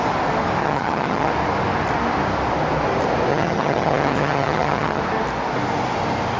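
Steady traffic noise from a motorway below, the tyres and engines of cars and lorries passing.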